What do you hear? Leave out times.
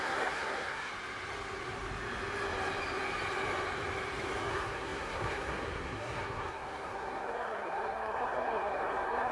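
A long container freight train rolling past: steel wheels running on the rails.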